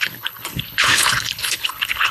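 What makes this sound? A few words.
water splashing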